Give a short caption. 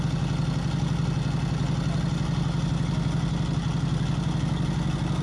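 Vintage Indian Chief Roadmaster's V-twin engine idling steadily.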